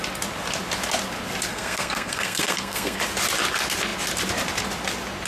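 Plastic freezer bag crinkling and rustling in irregular crackles while a thick kefir marinade is tipped into it from a plastic tub, busiest in the middle of the stretch, over a faint low hum.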